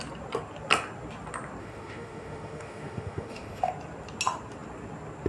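Thick mango lassi poured from a glass blender jug into drinking glasses, with scattered sharp clinks and taps of glass on glass. The loudest clinks come at the start and about half a second in.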